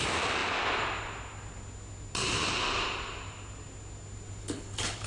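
Two .22 target-rifle shots about two seconds apart, each ringing on in the small indoor range before fading, then a few light clicks near the end.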